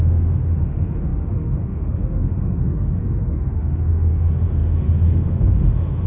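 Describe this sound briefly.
Car driving noise.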